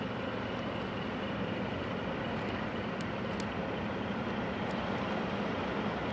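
Steady low mechanical rumble with a faint hum, and a few faint clicks about three and four seconds in.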